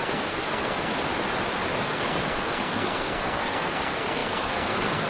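Small mountain creek rushing steadily over rocks through shallow riffles.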